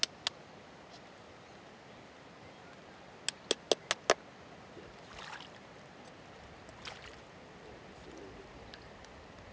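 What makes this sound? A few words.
knife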